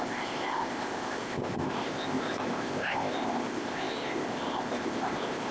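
Steady rush of a shallow river running over rocks, with people's voices calling faintly in the water. Two sharp knocks about one and a half seconds in.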